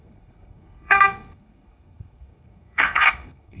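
Smartphone camera app sounds from the phone's small speaker: a short tone about a second in, then a click-like shutter sound about three seconds in.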